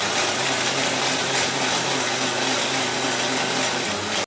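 Electric mixer grinder with a stainless-steel jar running at speed, blending mango pulp with ice cubes into juice. A steady motor hum runs under the loud churning, which cuts off suddenly near the end.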